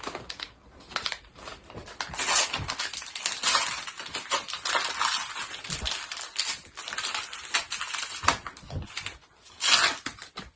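Crinkly gift wrapping being rustled and torn open by hand: a quick, irregular crackling with brief pauses.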